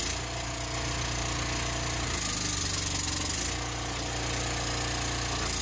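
Engine of a log splitter running steadily, growing louder twice for about a second at a time.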